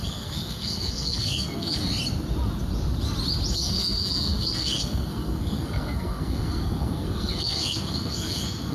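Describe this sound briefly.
Birds chirping and twittering in quick clusters of short high notes, repeating throughout, over a steady low background rumble.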